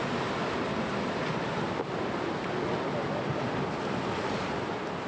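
Waves washing against the shore with wind buffeting the microphone, a steady loud rush without any horn or engine tone standing out.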